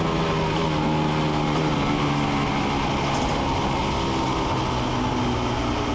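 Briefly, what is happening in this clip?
Enduro motorcycle engine under way.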